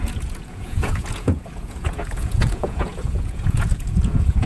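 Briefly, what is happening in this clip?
Wind buffeting the microphone as an uneven low rumble, with scattered knocks and clicks from a fishing net being hauled by hand over the side of a wooden outrigger boat.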